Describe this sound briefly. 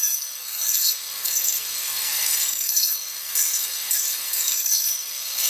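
Corded angle grinder with an abrasive disc sanding the weathered surface of a tree stump.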